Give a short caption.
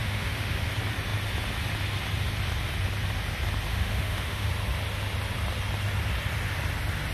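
Steady wash of rain and traffic on a flooded street, with a constant low rumble underneath.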